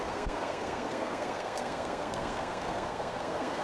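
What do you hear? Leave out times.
River current rushing and gurgling steadily around the wading angler.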